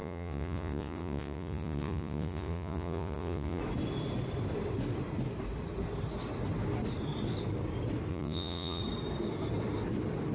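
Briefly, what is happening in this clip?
Yellow ICF passenger coaches of an express train rolling past at speed. There is a steady rumble of wheels on rail, with rapid clicks and knocks as the wheels cross rail joints.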